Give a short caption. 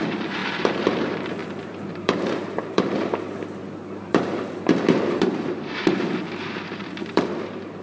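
Distant fireworks display: irregular sharp bangs of aerial shells bursting, each trailing off in a rumbling echo, over a continuous background hiss.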